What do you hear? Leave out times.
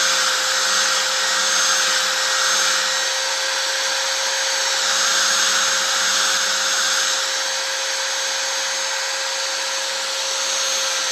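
Electric angle grinder with a sanding disc running at a steady speed, its motor whine constant throughout.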